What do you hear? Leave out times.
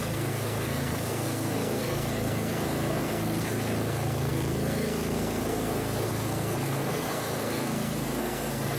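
Rescue helicopter hovering close overhead: loud, unbroken rotor and turbine noise with a low throb.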